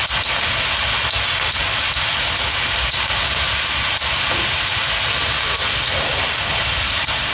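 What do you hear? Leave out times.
Chopped garlic frying in desi ghee in a kadhai for a dal tadka.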